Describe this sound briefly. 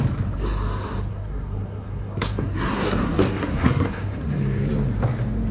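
Two cats scuffling against a desktop monitor: a few light knocks and rubbing sounds over a steady low room rumble.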